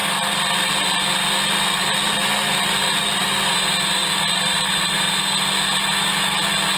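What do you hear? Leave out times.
Hexacopter's six electric motors and propellers running in flight, heard up close from a camera on its frame: a loud, steady whine whose high tone wavers slightly in pitch now and then.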